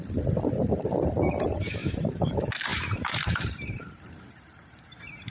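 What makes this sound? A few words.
clicking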